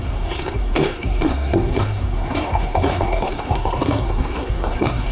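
A drink poured from a plastic pitcher into a cup, running for a couple of seconds past the middle. A single sharp click about a second in is the loudest sound, with smaller clicks and handling noises around it.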